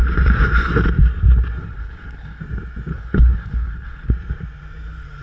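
Off-road vehicle engine running at low speed on a rock-crawling trail, under rumbling wind on the microphone, with two sharp knocks in the middle.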